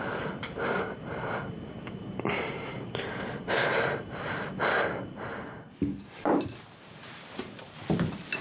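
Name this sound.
breathing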